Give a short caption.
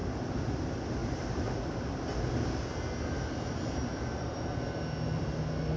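Keio 8000 series electric train running, heard from inside the car directly above its VVVF inverter. Steady rolling noise of wheels and traction motors.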